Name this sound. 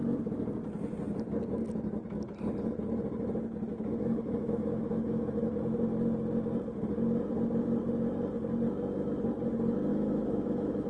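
motorcycle engine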